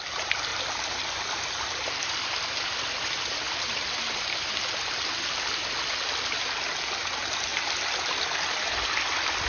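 Small waterfall splashing down a rock face into a shallow, stony stream: a steady rush and trickle of water. A brief low thud comes at the very end.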